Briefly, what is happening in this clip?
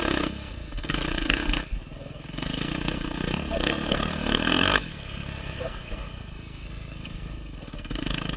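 Dirt bike engine ridden hard, its pitch rising and falling again and again as the rider throttles up and backs off, with heavy wind rush on the helmet-mounted microphone.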